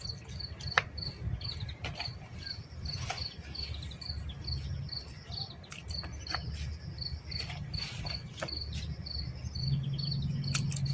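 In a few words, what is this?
cricket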